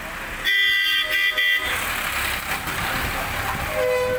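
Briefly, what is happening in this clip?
Road traffic passing on a town street.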